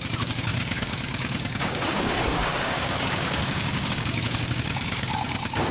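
Tractor engine chugging in a fast, even beat as the toy tractor drags two stacked toy dump trucks up out of the water on chains.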